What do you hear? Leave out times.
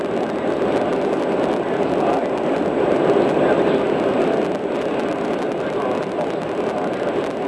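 Steady road noise inside a car cruising on a freeway: tyre and engine noise heard through the cabin.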